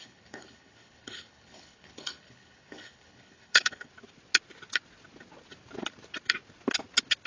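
A metal fork mashing and stirring boiled potatoes in a glass baking dish, its tines clicking and scraping against the glass in irregular strokes. The clicks are soft and sparse at first, then louder and more rapid from about three and a half seconds in.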